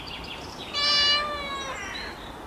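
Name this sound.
cat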